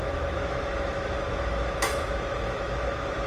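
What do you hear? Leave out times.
BGA rework station's hot-air heaters and fans blowing steadily with a hum, while the GPU chip's solder balls reflow.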